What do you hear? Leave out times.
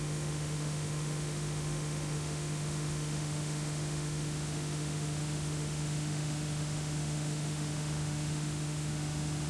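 Steady electrical hum and constant hiss, with no other sound: the empty soundtrack of a silent home-movie transfer.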